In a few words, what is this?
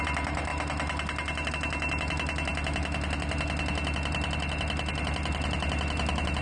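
pile driver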